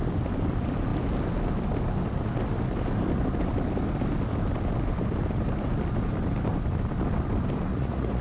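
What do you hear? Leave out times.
Loud, steady wind rushing over the microphone of a tandem hang glider under aerotow, with a faint steady hum underneath.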